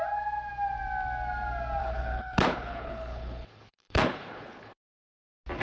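A long wailing tone sliding slowly downward, cut by two sharp bangs about a second and a half apart; after a brief silence, a wavering wail rises and falls near the end.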